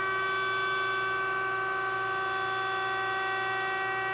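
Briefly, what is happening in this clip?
Electric hydraulic power unit of a 20,000 lb Zwack F-20 upender running under load as the table tilts up: a steady whining hum that holds an even pitch and level.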